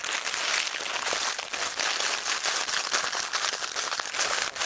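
A bag of Sabritones puffed wheat snacks crinkling and crackling as the snacks are crushed inside it by hand, a steady run of small crackles.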